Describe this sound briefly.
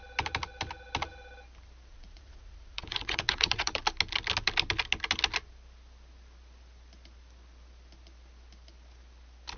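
Computer keyboard typing in several bursts, with scattered single clicks between them, over a steady low hum.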